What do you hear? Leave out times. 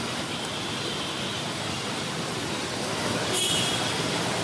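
Steady outdoor background noise, an even hiss and rumble with no clear single source.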